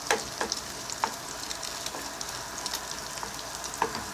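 Ground beef and eggs sizzling in a frying pan as a wooden spoon stirs them, with a few sharp scrapes and knocks of the spoon against the pan, mostly in the first second and once near the end.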